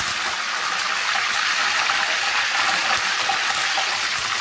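Fresh curry leaves frying in hot sunflower oil in a kadai: a loud, steady sizzling hiss from the bubbling oil.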